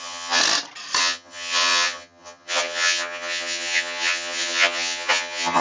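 Cordless driver running screws into plywood in a series of short bursts with brief gaps between them, a steady motor whine under the longest run in the second half.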